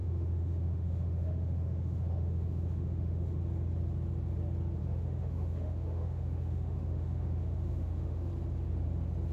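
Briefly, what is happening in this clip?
A boat's engine running steadily at cruising speed: a constant low drone with an even hum, heard from on board.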